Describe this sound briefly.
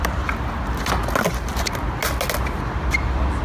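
Skateboard on concrete: the wheels roll with a low rumble, broken by repeated sharp clacks of the tail and deck striking the ground as tricks are popped and landed.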